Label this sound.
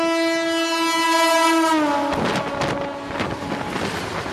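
passing train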